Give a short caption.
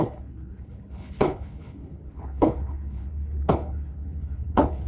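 Kashmir willow cricket bat (Gray-Nicolls Cobra Smash) being ping-tested by bouncing a cricket ball on its face.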